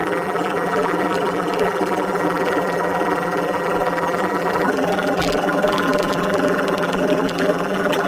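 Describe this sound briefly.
Steady mechanical whir and rapid clatter of an 8mm film projector running.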